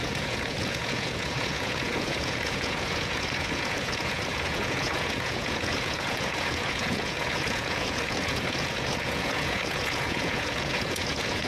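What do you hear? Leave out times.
Bicycle tyres rolling over a gravel road: a steady crunching hiss peppered with small ticks of stones, picked up by a bike-mounted camera.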